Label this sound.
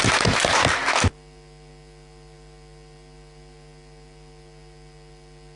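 applause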